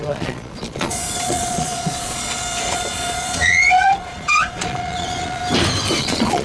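Electric motor of a lorry's powered tail lift running with a steady whine for about four and a half seconds, with a couple of short rising squeaks near the end, then stopping abruptly.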